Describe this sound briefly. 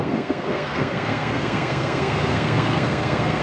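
Jet engine noise of a Boeing 767 freighter landing and rolling out, mixed with strong wind buffeting the microphone.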